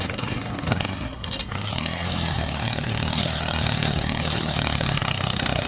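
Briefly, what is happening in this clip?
Tractor engine idling steadily.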